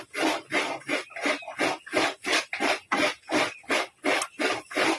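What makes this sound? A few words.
scraping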